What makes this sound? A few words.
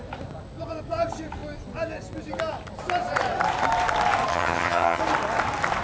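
applause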